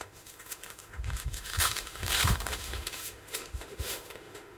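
Shiny plastic wrapper of a collectible Pokémon figure being torn open and crinkled by hand: a run of irregular crackles with a few dull bumps from handling, dying away near the end.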